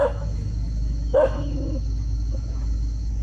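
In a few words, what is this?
dog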